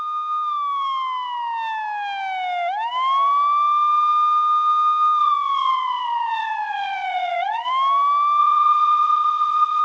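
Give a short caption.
Police siren wailing: its pitch climbs quickly, holds.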